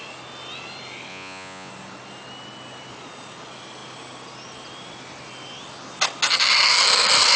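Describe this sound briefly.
Motor and propeller of an RC foam 3D aerobatic plane.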